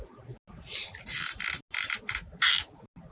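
Hands handling craft materials on a tabletop: a cluster of short scratchy rustles and scrapes starting about half a second in, the loudest of them near the middle, then quiet handling.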